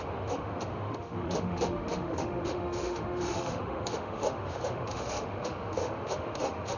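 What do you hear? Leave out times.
A metal spoon scraping and rubbing flour through a stainless steel wire-mesh sieve.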